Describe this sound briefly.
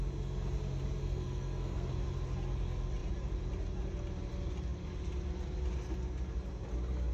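Car engine running and road noise heard from inside the cabin while driving: a steady low rumble.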